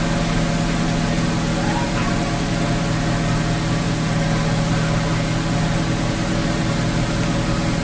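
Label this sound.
hum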